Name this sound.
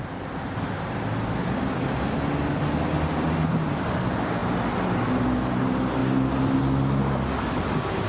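engine rumble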